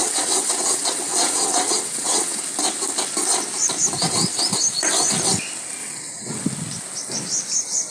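A metal spoon stirring and scraping spices sizzling in oil in a kadhai for about six seconds, then the stirring stops. A bird chirps in quick runs near the end.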